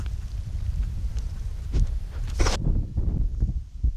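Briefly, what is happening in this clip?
Wind buffeting an action camera's microphone, heard as a steady low rumble.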